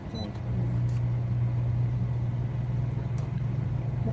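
A steady low hum comes in about half a second in and holds over a constant background noise. A few light metal clicks come from a ladle and tongs knocking against the steel pan as the soup is stirred.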